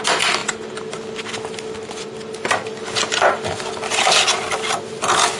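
Retail packaging handled by hand as the armband case is pulled out of its box: irregular clicks, taps and short rustles of cardboard and plastic.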